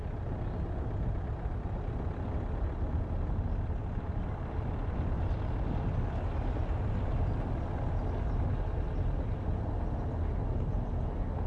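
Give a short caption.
Steady low rumble of a car driving along an asphalt road: tyre and engine noise at a constant cruising pace.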